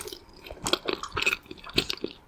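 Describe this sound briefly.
Close-miked biting into and chewing a soft chocolate-frosted yeast donut with sprinkles.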